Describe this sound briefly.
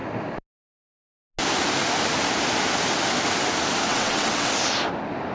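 Waterfall rushing in a steady roar of falling water.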